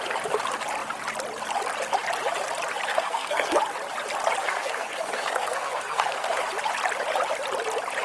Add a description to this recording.
spring stream downhill ancient Voruta mound